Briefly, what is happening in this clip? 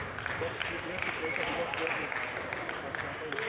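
Indoor badminton hall background: indistinct voices with scattered short clicks and knocks throughout.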